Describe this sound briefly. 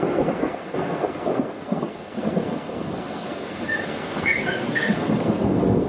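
Thunderstorm.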